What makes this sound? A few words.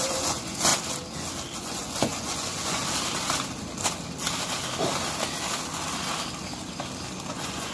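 plastic bag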